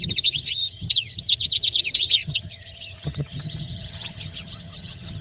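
A flock of European goldfinches twittering and chirping, with many quick trills overlapping. There are low thumps now and then, the strongest near the start and about three and a half seconds in.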